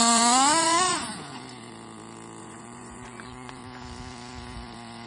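Small 4.6 cc nitro engine of an HPI RC truggy revving with its pitch rising and falling, then about one and a half seconds in dropping back to a steady, quieter idle.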